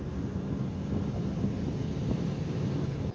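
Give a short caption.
A vehicle's engine hums steadily, mixed with road noise, as it drives on a gravel road.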